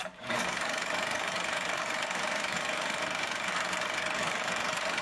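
A steady mechanical whirring at an even pitch and level, starting abruptly after a moment of dead silence.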